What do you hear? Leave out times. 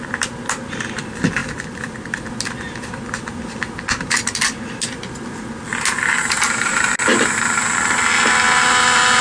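Small plastic clicks and clatters as a battery is fitted into a battery-powered toy train engine.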